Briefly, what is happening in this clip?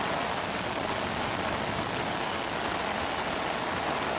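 Heavy monsoon rain falling steadily on a wet road, a constant dense hiss of rain on the surface.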